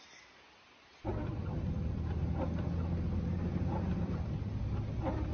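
Engine and road noise from inside a moving vehicle's cab, a steady low hum that cuts in suddenly about a second in after faint room tone, with a hiss that grows near the end.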